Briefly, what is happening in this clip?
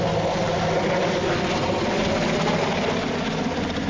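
Sikorsky S-92 helicopter flying low overhead.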